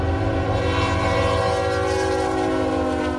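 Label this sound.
freight train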